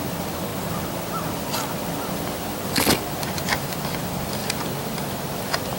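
One sharp crack about three seconds in, followed by a few faint ticks, over quiet woodland background.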